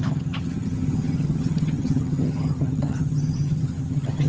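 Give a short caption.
Small motorcycle engine running loud and close.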